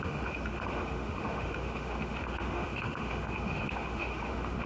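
Wet licking and smacking as a puppy licks a calf's face: irregular short clicks over a faint steady high tone.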